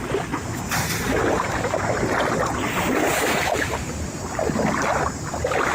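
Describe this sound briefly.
Small waves lapping at the sandy shore in shallow water, coming in irregular swells.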